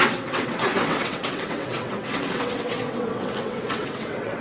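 Plastic chip bag crinkling and rustling as chips are shaken out into bowls, with light clicks and clatter, busiest in the first second or so and then quieter.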